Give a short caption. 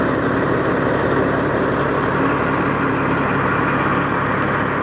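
Peterbilt semi tractor's diesel engine idling steadily, heard up close.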